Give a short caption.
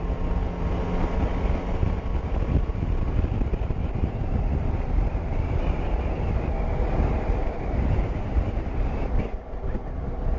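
Yamaha Tracer 9 GT's inline three-cylinder engine running under heavy wind rush on the on-board microphone while riding.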